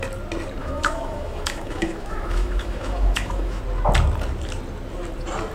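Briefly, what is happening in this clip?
A person chewing food, with many small irregular mouth clicks and smacks throughout.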